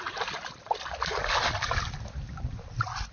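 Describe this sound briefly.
A rohu thrashing and splashing in shallow water at the grassy edge of the bank, in repeated irregular bursts.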